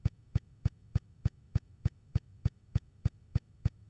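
A steady series of short, evenly spaced clicks, about three a second.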